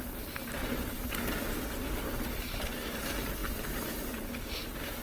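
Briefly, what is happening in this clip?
Trek Rail electric mountain bike riding fast down a dirt trail: tyres and frame rattling over the ground, with wind rumbling on the action camera's microphone.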